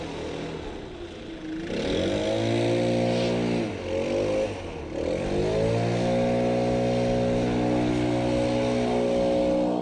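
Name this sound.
gas engine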